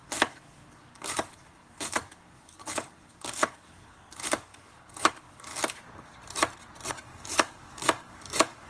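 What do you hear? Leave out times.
Large kitchen knife chopping celery on a wooden cutting board.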